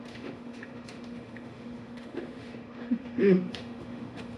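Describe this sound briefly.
Close-miked eating sounds: wet mouth clicks and lip smacks as fried chicken is picked and sucked off the bone by hand.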